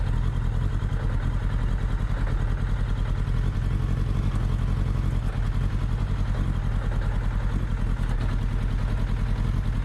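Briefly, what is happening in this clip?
Suzuki Bandit 1200's inline-four engine idling steadily.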